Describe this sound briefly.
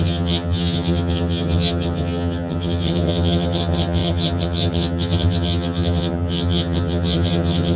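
Frogs calling in a dense chorus of rapid pulsing trills.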